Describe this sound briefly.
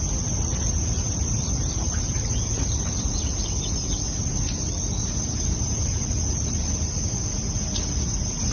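A steady, high-pitched chorus of insects singing without a break.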